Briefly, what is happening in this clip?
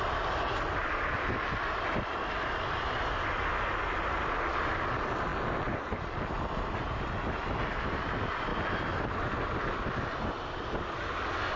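Electric scooter riding at speed: wind buffeting the microphone over steady road noise, with a faint high motor whine that rises and falls.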